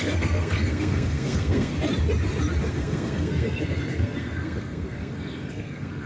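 Freight train cars rolling past at close range: a steady rumble of steel wheels on rail with clicks as the wheels pass, easing slightly after about four seconds as boxcars give way to double-stack container cars.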